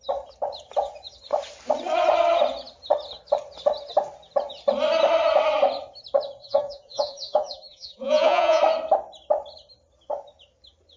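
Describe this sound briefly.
A broody hen clucking, with about five longer drawn-out calls, while many newly hatched chicks peep rapidly and almost without pause.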